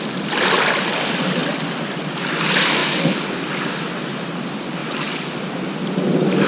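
Small waves washing onto a shingle beach, swelling three times about two seconds apart.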